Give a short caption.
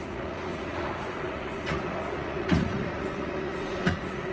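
Hydraulic four-column die cutting press running with a steady hum from its hydraulic pump and motor, with a few sharp knocks during cutting and handling of the die on the bed.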